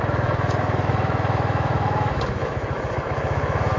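Small motorbike engine running on the move, with a rapid low pulsing; it eases off a little just past the middle, then picks up again.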